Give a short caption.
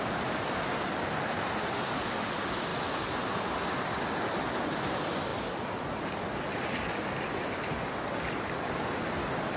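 Ocean surf washing up a sandy beach and around pier pilings.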